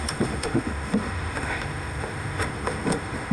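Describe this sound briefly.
Pliers working a hose clamp on the upper radiator hose: scattered sharp metal clicks and knocks as the clamp is squeezed and slid back along the rubber hose.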